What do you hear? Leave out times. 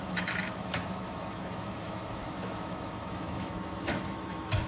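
Steady electrical hum of an induction cooktop running under a frying pan, with a few short sharp clicks.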